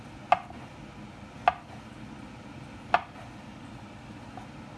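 Kitchen knife slicing through fresh shiitake mushrooms, the blade knocking three times on a bamboo cutting board, with a faint fourth knock near the end.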